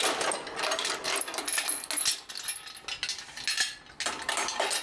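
Steel lifting chain clinking and rattling in quick, irregular metallic clicks as it is slackened and unhooked from a compressor hung on a shop crane, with a short pause about four seconds in.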